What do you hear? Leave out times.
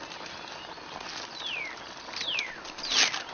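Kitchen knife chopping leafy greens and spring onions on a wooden chopping board: irregular sharp knocks of the blade striking the wood, some in quick runs. Short, high, falling chirps repeat in the background.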